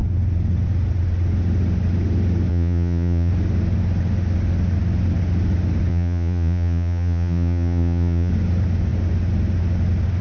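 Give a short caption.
Robinson R22 helicopter in cruise, heard from inside the cabin.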